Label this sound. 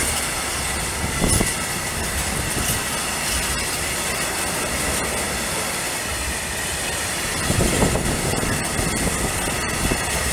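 freight train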